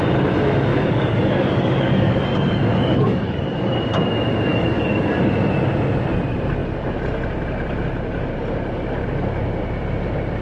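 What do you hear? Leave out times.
Heavy earthmoving equipment working: a diesel engine running steadily under a high whine that slowly falls and rises in pitch.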